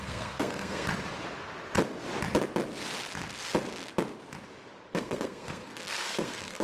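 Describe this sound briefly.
A 30 mm, 120-shot fireworks cake (Chain reaction FC30120-1) firing its shots in a steady sequence.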